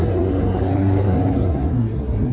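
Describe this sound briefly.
Irisbus Agora L articulated city bus engine accelerating hard on kickdown.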